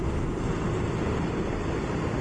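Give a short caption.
Heavy diesel engines of a dump truck and a crawler bulldozer running steadily while the truck's bed is raised to tip soil.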